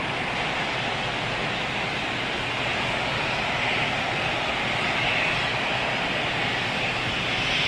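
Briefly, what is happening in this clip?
Distant roar of an Atlas V rocket's RD-180 first-stage engine climbing away after liftoff.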